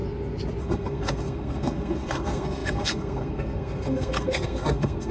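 Scattered light clicks and taps of plastic toy pieces being handled, about six in all with the loudest near the end, over a steady low hum.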